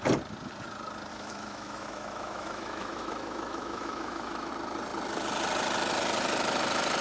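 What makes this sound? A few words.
car engine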